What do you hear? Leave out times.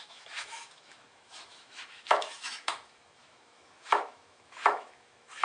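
Kitchen knife slicing through a large tomato and knocking on a wooden cutting board.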